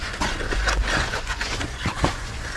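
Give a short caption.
Wooden plough drawn by a pair of water buffalo, scraping and crunching through dry, cloddy soil, with scattered knocks and hoof steps over a steady low rumble.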